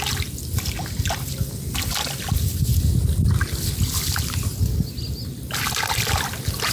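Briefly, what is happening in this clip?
Shallow water splashing and trickling in irregular bursts as it is stirred and scooped.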